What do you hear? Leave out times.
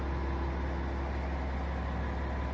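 Underfloor diesel engine of a red railcar idling steadily at the platform, a low, even hum.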